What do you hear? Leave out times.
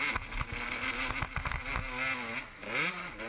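Kawasaki KX125 125cc two-stroke single-cylinder motocross engine under way, its pitch repeatedly rising and falling as the rider opens and closes the throttle. Wind rushes over the helmet-mounted microphone, with scattered sharp knocks.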